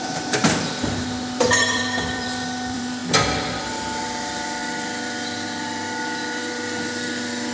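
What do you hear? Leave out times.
Plastic injection moulding machine running with a steady multi-tone machine hum.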